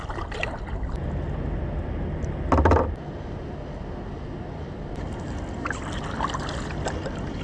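Paddling a Current Designs Solstice sea kayak: water splashing and lapping at the hull and paddle blades over a steady low rumble, with one louder splash about three seconds in.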